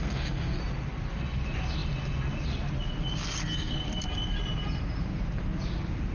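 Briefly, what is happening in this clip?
Outdoor background noise.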